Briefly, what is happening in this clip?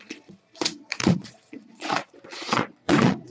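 Lacquered wooden card-box cases being handled and stacked on a desk: a series of irregular knocks and clicks of wood against wood and the desktop, with the clack of their metal hinges and latches.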